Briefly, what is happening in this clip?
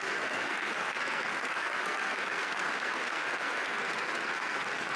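An audience applauding steadily.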